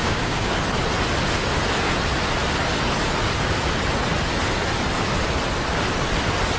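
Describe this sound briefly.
Waterfall: a large volume of water falling into a plunge pool, making a steady, unchanging rush.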